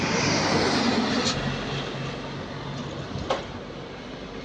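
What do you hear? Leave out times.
Trucks driving past close by.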